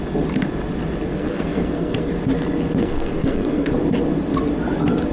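Eating rice and curry by hand from a steel plate: fingers squishing and mixing the food, chewing, and a few short light clicks.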